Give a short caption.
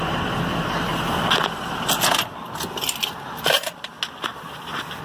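Pickup truck engine idling, heard from inside the cab.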